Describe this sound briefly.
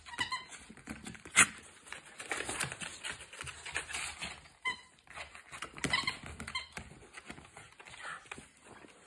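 Miniature dachshund playing with an eggplant-shaped squeaky toy: the toy's squeaker gives short, high squeaks several times, amid scuffling and clicks of the dog and toy on the floor.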